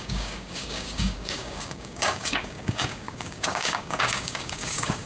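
A picture book's paper pages being handled and turned by hand: a series of short, papery rustles and flicks.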